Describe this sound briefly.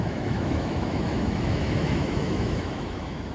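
Sea waves breaking on rocks and washing up a sandy beach.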